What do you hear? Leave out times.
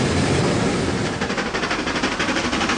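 Steam locomotives on the line.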